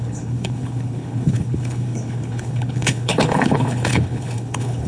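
Small clicks and rattles of plastic parts, screws and wiring being handled and a screwdriver working a screw in a singing fish's plastic housing, with the sharpest clicks a little past halfway. A low steady hum runs underneath.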